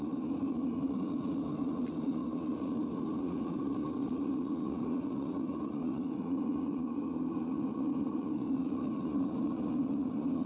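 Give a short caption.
Diesel-fuelled foundry furnace burner running with its air blower, a loud, steady roar of forced-air combustion that holds even throughout.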